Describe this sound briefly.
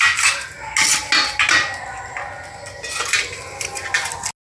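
Kitchen knife slicing okra pods on a stainless steel plate: irregular sharp taps and scrapes as the blade meets the steel, the plate ringing faintly after the louder strikes.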